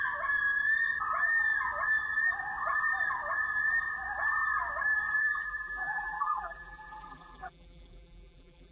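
Common loons calling over a steady high chirring of crickets. The call is a long wavering run of repeated rising-and-falling notes that stops about seven and a half seconds in, leaving only the crickets.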